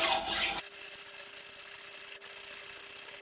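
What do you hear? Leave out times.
A hand file rasping back and forth across a mild-steel block clamped in a bench vise, in quick repeated strokes.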